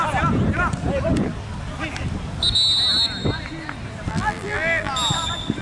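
Referee's whistle blown in two short blasts, one about halfway through and one near the end, over players calling out on the pitch. A few sharp thuds of the ball being kicked come in between.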